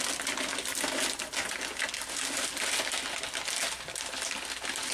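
Small metal bolts clinking and rattling in a plastic bag as a hand rummages through it, the bag crinkling, in a dense, irregular run of small clicks.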